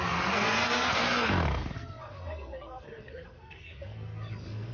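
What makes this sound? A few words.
car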